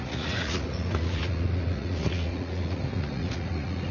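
A steel hitch pin being handled against a tractor drawbar, with faint rustling and light scraping over a steady low hum.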